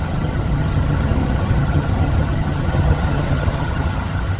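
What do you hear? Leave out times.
Mitsubishi Outlander 2.4 MIVEC SUV on the move: a steady low rumble of engine, tyres and wind.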